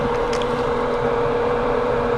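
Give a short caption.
Steady hum of running workbench equipment, with a constant mid-pitched tone.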